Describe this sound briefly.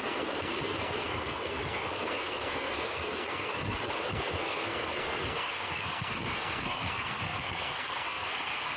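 Steady rain falling, a dense even hiss.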